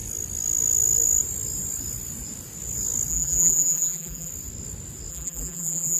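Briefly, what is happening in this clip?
Crickets singing in a meadow.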